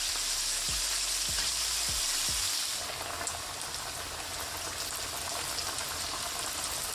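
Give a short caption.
Flour-coated chicken wings deep-frying in hot oil in a wok: a dense, steady sizzle full of crackling pops.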